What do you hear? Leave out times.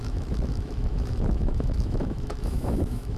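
Loud wind buffeting the microphone of a camera riding along on a bicycle, a dense rumbling rush.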